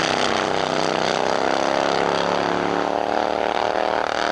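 Harley-Davidson drag bike's V-twin engine running hard down the drag strip, a steady engine drone with several tones drifting slowly in pitch.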